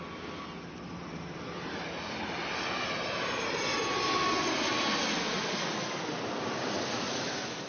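Jet airliner flying past: the engine roar swells to its loudest about four to seven seconds in, its pitch sweeping downward as it passes, then fades near the end.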